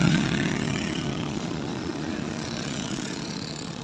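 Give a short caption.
Automatic scooter's engine running at high revs as it labours up a steep climb while being pushed.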